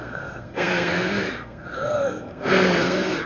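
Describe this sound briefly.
A child blowing hard into a sheet of glitter slime held against her mouth to inflate a bubble.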